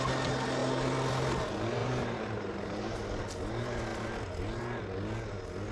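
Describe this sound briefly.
An engine running with a steady hum.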